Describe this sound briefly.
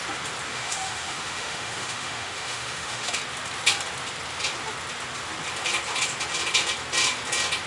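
Steady rain falling.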